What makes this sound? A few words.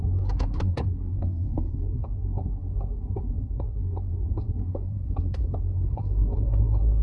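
car indicator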